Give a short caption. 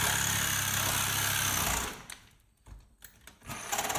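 Reciprocating saw cutting through nails at the foot of a wall stud.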